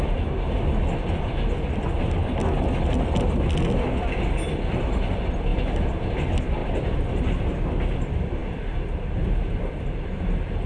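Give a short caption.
Passenger train running along the line, heard from inside the carriage: a steady rumble of wheels on rail with occasional sharper clacks.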